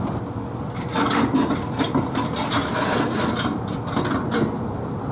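Rubbing, scraping and light knocks of a tornado siren's housing being handled and lifted off the siren, in a cluster between about a half and four and a half seconds in.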